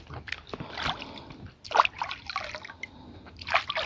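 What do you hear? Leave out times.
Hands being washed in shallow water, splashing and sloshing in irregular bursts.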